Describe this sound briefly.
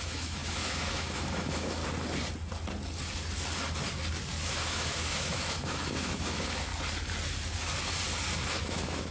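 A soapy sponge being squeezed in Pine-Sol, squelching with crackling, fizzing foam.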